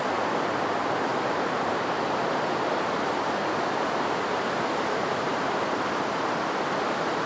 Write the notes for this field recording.
Wissant (Pas-de-Calais - Côte d'Opale), Fin d'après-midi, la mer s'est retirée. IL faut marcher un peu pour avoir les pieds dans l'eau. Les micros sont à quelques mètres des vagues. ZOOM F3 + Neumann KM 184